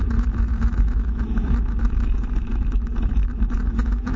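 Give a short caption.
Wind rumble on an action camera and the rattle of a mountain bike rolling over a gravel dirt track, a steady low roar with many small knocks.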